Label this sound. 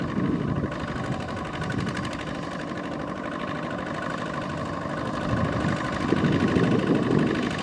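tractor engine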